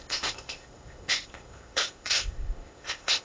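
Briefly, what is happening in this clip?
Around eight sharp clicks and taps at irregular spacing.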